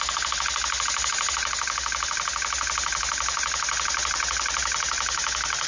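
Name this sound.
model steam engine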